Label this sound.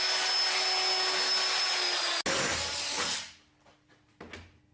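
power tools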